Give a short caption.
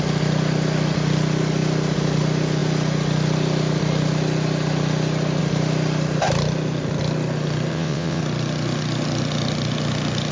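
A two-stage gas snow blower's engine running steadily as it clears snow.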